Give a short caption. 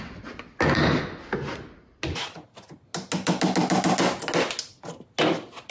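Template boards being pried off a wooden workpiece where strong double-sided tape holds them.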